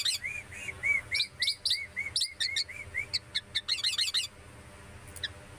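Javan myna calling close up: a run of short arched chirps at about four a second, mixed with sharp high downward-sweeping notes. The high notes come in a dense flurry at the start and again about four seconds in. After that the calling thins out to a single note.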